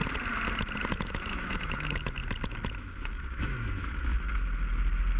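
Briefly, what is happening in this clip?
2005 Yamaha YZF-R1 inline-four sport bike engine decelerating as the bike slows.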